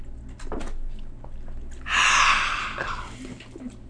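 Mouth noises of a man eating, chewing and swallowing a mouthful of bagel, with a breathy exhale lasting about a second, about two seconds in.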